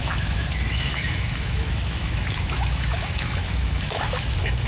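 Young macaques splashing and scrambling in a shallow muddy puddle: scattered short splashes and patters over a steady low rumble.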